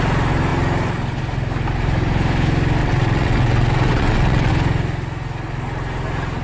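Fishing boat's engine running steadily with an even low throb, rising in level about three seconds in and easing back off about four and a half seconds in.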